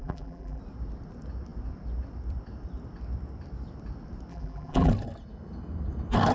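Low wind rumble on the microphone of a grounded drone's camera, with a few faint ticks. Two short, loud thumps with a rustle come about a second and a half apart near the end.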